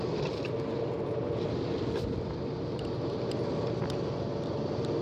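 Steady loud running noise of a moving car, engine and road rumble with a constant hum, heard from inside.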